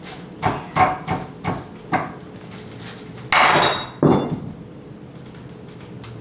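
Wooden muddler knocking and pressing on Play-Doh over wax paper on a glass-topped table: a run of light knocks, then two louder, sharper strikes about three and a half seconds in.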